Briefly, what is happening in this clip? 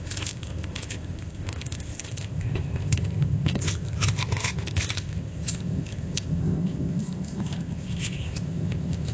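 Cooked land crab shells being cracked apart by hand and bitten into.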